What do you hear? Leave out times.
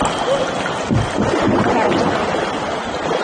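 Canoe moving on the river: water washing and lapping along the hull.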